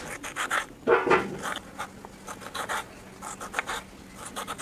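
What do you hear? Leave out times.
Kitchen knife dicing a tomato on a wooden cutting board: irregular strokes of the blade through the flesh, knocking and scraping on the wood.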